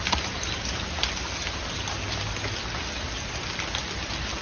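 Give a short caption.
Steady rain falling on foliage: an even hiss with scattered drops ticking.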